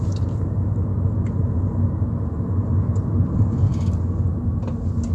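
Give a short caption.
Steady low rumble of a car's engine and tyres heard from inside the cabin while driving, with a few faint clicks and taps.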